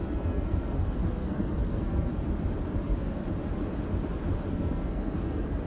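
Steady road and engine noise of a car driving at moderate speed, heard from inside the cabin.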